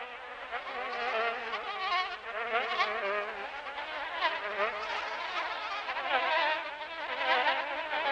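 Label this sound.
buzzing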